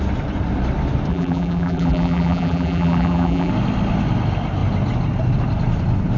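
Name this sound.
truck engine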